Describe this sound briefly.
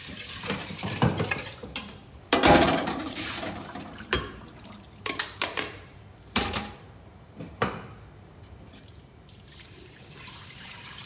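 Rice being washed in a stainless steel pot at a kitchen sink: water running and pouring while the rice is stirred, with a whisk and the pot clinking and knocking against metal.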